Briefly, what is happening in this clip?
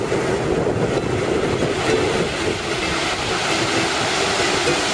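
Wind rushing over the microphone and surf breaking on the shore, a steady loud rush throughout, with a ukulele being played faintly underneath.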